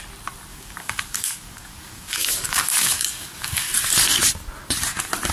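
Baking paper crinkling and rustling as it is peeled off the side of a freshly baked sponge cake. A few light crackles come first, then a busier stretch of crinkling from about one and a half seconds in until near the end.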